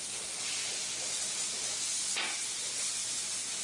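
Filet mignon steaks sizzling steadily as they sear on a very hot flat-top griddle. A steel spatula makes a brief sound on the griddle surface about two and a half seconds in.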